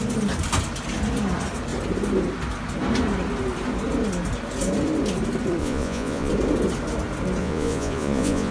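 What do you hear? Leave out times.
Domestic pigeons cooing continuously, several low rolling coos overlapping one another without a break.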